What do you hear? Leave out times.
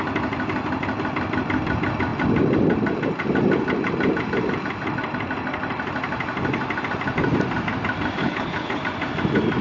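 Single-cylinder diesel engine of a two-wheel walking tractor running steadily with a rapid, even firing beat.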